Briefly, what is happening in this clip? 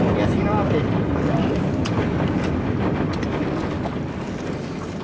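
Car driving, heard from inside the cabin: steady road and engine noise with wind buffeting the microphone, and faint voices underneath.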